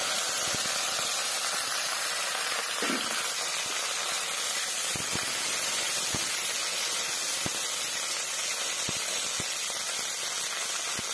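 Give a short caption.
Cut okra frying in hot oil in a kadai: a steady, loud sizzle that starts as the okra goes in, with scattered light crackles and clicks as it is stirred with a metal spatula.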